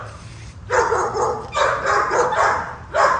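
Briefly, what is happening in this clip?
XL bully puppies growling and yipping in short, rapid bursts while eating from a shared pan of raw ground beef.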